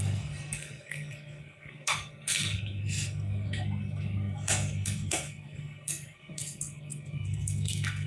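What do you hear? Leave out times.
Eggs tapped on the rim of a glass bowl and cracked open, one after another.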